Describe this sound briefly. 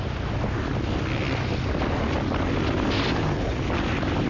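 Dirt bike engine revving up and down repeatedly as the rider races the motocross track, rising in pitch on each acceleration and dropping on each shift or throttle-off, heard close from the rider's helmet with a rush of wind noise underneath.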